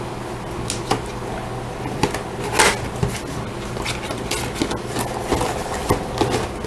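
Cardboard mouse box being handled and opened on a wooden tabletop: scattered light knocks and clicks, with one sharp, much louder snap about two and a half seconds in, over a faint steady hum.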